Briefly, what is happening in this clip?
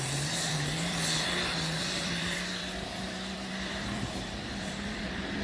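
Diesel pulling tractor's engine revving hard under load against the pulling sled, with a turbo whistle rising in pitch as it spools up.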